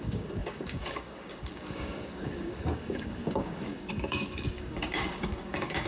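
Metal spoon clinking against a ceramic bowl and glasses at a dining table: scattered light clinks, a few of them ringing briefly.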